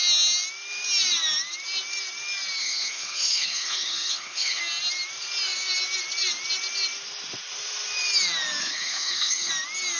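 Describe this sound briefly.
Hand-held angle grinder with a sanding disc sanding a spinning wooden vase on a lathe: a steady motor whine that dips in pitch each time the disc is pressed into the wood, over the hiss of abrasive on wood.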